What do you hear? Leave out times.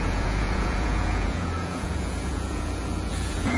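Heavy earthmoving machine's diesel engine running, with a reversing alarm beeping at a steady, even pace.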